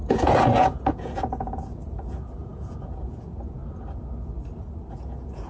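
A metal socket and extension loosening the rear differential drain plug on a van. About half a second in there is a short, loud scrape with a few clicks after it, then faint handling sounds over a low steady background.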